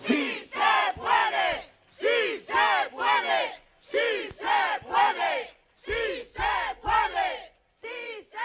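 Crowd chanting a three-syllable slogan in unison, repeated five times about every two seconds, with an occasional low thump under the chant.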